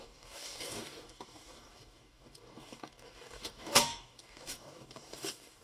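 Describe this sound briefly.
Metal Pokémon card tin being handled and opened: irregular clicks, taps and scrapes of fingers and the lid against the tin.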